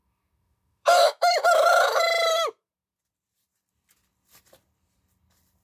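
White rooster crowing once, a little over half a second in: a short first note, then a long held note that drops off at the end.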